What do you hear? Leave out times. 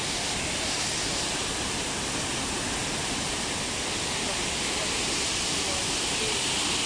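Murchison Falls.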